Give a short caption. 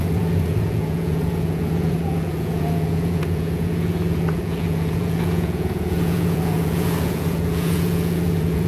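A steady low motor hum, like an engine running.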